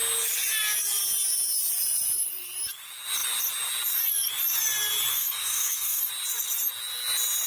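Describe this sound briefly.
Dremel rotary tool running at high speed with a steady whine, grinding the plastic mounting ears off a small piezo speaker housing.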